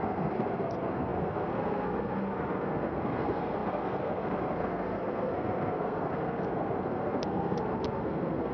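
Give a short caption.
A go-kart driven hard on a lap, heard from the driver's seat: a continuous rough motor note whose pitch rises and falls with throttle through the corners, with a few faint clicks.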